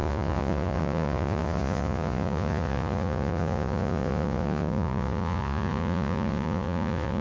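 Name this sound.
drift car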